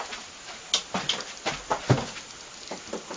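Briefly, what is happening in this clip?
Rapid clicking and tapping as buttons and small props on a cardboard tabletop console are pressed at random.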